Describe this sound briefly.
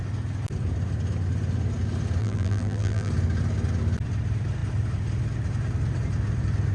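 Golf cart running at a steady pace over grass and dirt, a continuous low drone.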